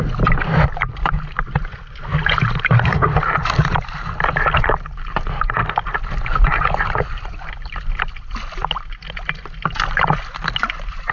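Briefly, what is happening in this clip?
Sea water sloshing and splashing against a waterproof action camera held at the waterline by a swimmer, with gurgling as it dips in and out of the water.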